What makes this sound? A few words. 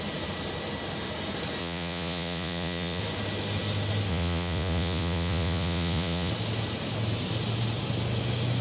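jet engine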